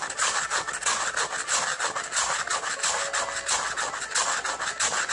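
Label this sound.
scraper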